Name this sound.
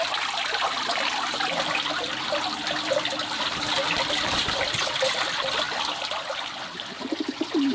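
splashing water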